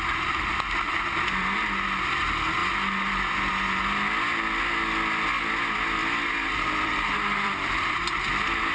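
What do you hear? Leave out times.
A dirt-track race car's engine heard from inside the cockpit at racing speed, under a loud steady rush of engine and wind noise.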